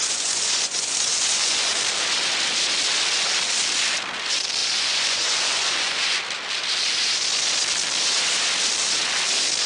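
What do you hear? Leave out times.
Wind rushing over an action camera's microphone and skis hissing and scraping on packed snow during a downhill ski run, dipping briefly a few times.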